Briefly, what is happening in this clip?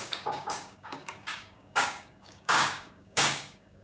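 Crab being eaten by hand.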